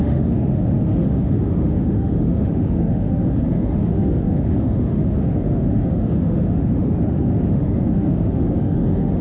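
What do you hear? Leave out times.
Airbus A319 jet engines and cabin noise heard from inside the passenger cabin as the aircraft moves on the ground.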